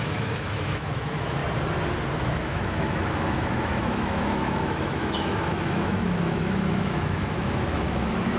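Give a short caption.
Steady road traffic noise: a continuous low rumble of passing vehicles' engines and tyres.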